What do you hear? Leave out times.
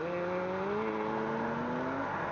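A road vehicle's engine accelerating nearby.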